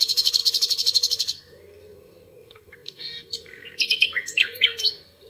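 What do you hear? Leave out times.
Common nightingale singing.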